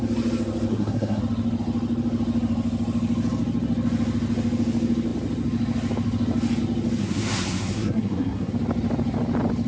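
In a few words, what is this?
vehicle engine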